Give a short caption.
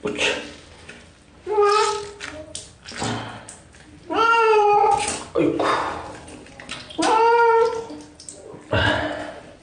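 A wet tuxedo cat meowing over and over while being bathed.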